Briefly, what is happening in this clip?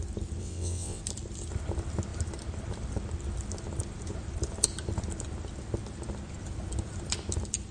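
Hands mixing chopped herbs and spices in an earthenware dish, giving irregular small clicks and taps over a steady low rumble and faint hum.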